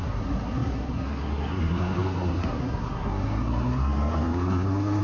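Motorcycle engine pulling under acceleration, its pitch rising steadily for a few seconds and then dropping near the end as it changes gear, over a steady low rumble.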